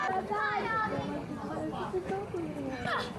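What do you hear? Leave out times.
Players and spectators chattering and calling out.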